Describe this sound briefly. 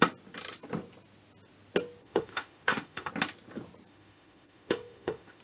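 Ratchet wrench clicking in short, irregular bursts as the cylinder head nuts of a Minarelli two-stroke scooter engine are tightened, with some clicks ringing briefly.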